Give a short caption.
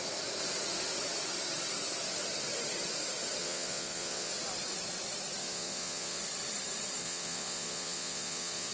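Model jet turbine starting with a hairdryer blowing into its intake.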